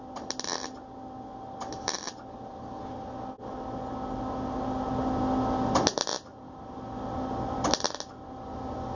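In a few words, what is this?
MIG welder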